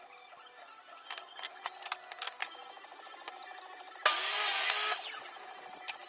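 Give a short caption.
MDF panels being handled and set down on a plywood worktop: a scatter of sharp knocks and taps.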